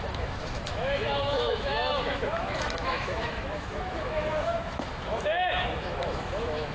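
Players' voices calling and shouting across a baseball field, with a single sharp pop about four and a half seconds in, followed at once by a loud shout.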